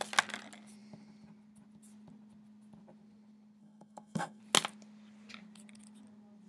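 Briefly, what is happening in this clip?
Small handling noises close to the microphone.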